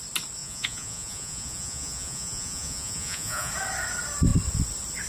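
A rooster crows once, faintly, about three and a half seconds in, over a steady high insect drone. A few low thumps follow right after it.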